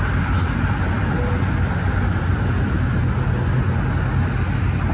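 Steady low engine hum over street traffic noise, constant in level and pitch.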